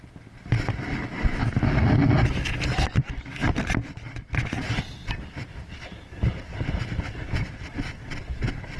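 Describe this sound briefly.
Handling noise of a small action camera being picked up and moved on the grass: rumbling scrapes and sharp knocks against its housing.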